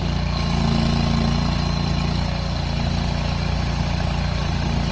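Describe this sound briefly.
Honda GX690 V-twin gas engine of a Cougar CG823 stand-on tracked mini skid steer loader running steadily while the machine drives and works its bucket.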